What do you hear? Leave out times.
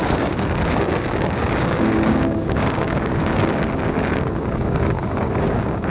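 Wind buffeting the microphone: a steady low rumble of noise.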